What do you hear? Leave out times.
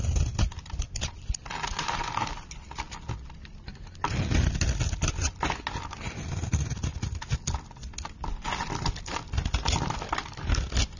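A utility knife and small scissors cut and crumble a dry bar of soap.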